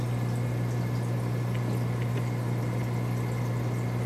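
Aquarium filter running: a steady low motor hum with faint trickling and dripping of water.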